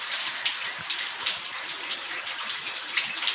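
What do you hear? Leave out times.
Steady rain falling, with many individual drops ticking sharply on hard, wet surfaces.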